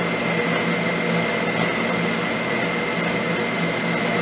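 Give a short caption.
Thermo-Jarrell Ash 61E ICP-AES spectrometer running with its plasma lit, together with its exhaust ventilation: a steady hiss and hum with a constant high-pitched whine.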